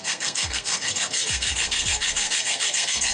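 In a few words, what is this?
file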